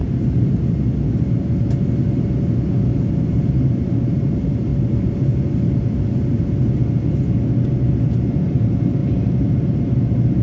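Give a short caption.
Cabin noise of a Boeing 787-9 climbing after takeoff: the steady low roar of its GEnx-1B turbofan engines and the airflow, with faint steady whining tones above it.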